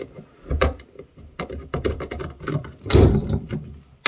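Small clicks and taps of a precision screwdriver and plastic parts as tiny screws are backed out of a fish finder's clear plastic housing, with a louder knock about three seconds in and another near the end.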